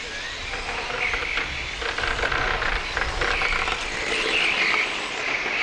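Several radio-controlled touring cars racing on a carpet track: a high motor whine that swells and fades as the cars pass, with scattered ticks. It is a little louder in the middle.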